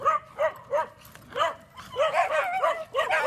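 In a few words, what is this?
dog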